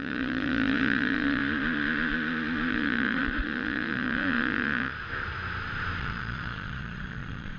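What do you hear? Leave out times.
KTM 250F four-stroke single-cylinder dirt bike engine, heard up close, revving hard and dropping back again and again as the bike is ridden flat out through the gears over rough ground.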